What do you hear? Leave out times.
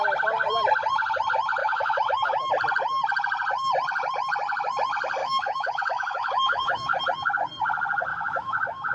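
Ambulance siren sounding close by, its pitch warbling rapidly up and down without a break.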